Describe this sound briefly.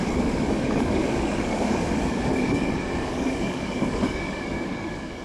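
Passenger train coaches rolling past on the track, the wheels rumbling and clicking over the rail joints. The noise fades steadily as the train draws away.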